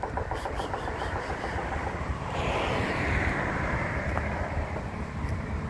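Motor traffic: a steady low rumble with an engine running. About two and a half seconds in, a vehicle passes, its sound swelling and its pitch sliding down as it goes by.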